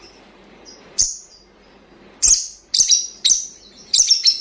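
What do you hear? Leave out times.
A caged male olive-backed sunbird (sogon) singing loudly.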